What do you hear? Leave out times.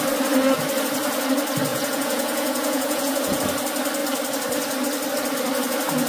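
Honeybees buzzing in a steady swarm hum.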